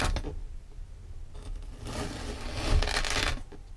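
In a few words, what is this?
kinetic sand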